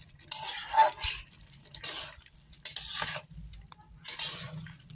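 A spatula stirring and scraping cooked potato and cauliflower around a kadhai, in four strokes roughly a second apart.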